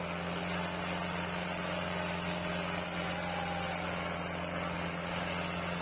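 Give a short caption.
HMT 6522 tractor's diesel engine running hard and steady under heavy pulling load, its pitch holding level with no revving up or down.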